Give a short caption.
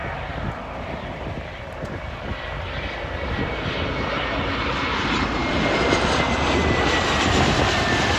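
Boeing 717's two rear-mounted Rolls-Royce BR715 turbofans on final approach.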